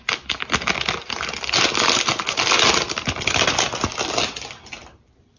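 Clear plastic bag crinkling as a hair roller is unwrapped from it: a dense run of sharp crackles, heaviest in the middle, that stops about half a second before the end.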